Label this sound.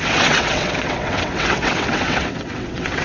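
paper towel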